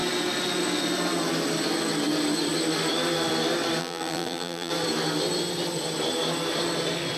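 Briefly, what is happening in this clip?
Hobbyking X4 quadcopter hovering, its four electric motors and propellers giving a steady buzzing whine that wavers slightly in pitch as the throttle is worked.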